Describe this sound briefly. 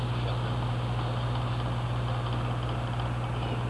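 Tour boat's engine running steadily, a constant low drone heard from on deck.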